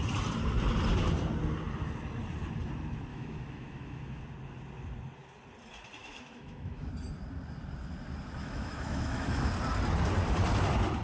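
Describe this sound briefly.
Heavy goods trucks, an Eicher among them, driving past close by on a highway.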